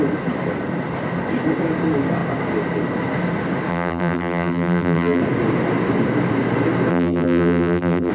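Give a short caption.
Kintetsu 1026 series electric train with Hitachi GTO-VVVF traction equipment running between stations, heard from inside the car: a steady rumble of wheels on rail with some rail-joint clatter and a few steady high tones over it.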